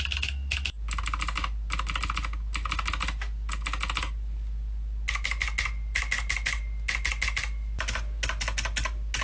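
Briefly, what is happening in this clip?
Typing on the Akko Hello Kitty mechanical keyboard: runs of fast keystroke clacks broken by short pauses, over a steady low hum. The switches give no spring ping.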